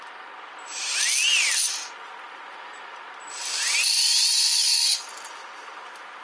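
Small brushed DC motor of a mini angle grinder, out of its housing, run twice unloaded: a whir rising in pitch as it spins up and falling as it stops, the second run longer, holding its speed and then cutting off. A faint click near the end. The motor runs; the switch is the part that is failing.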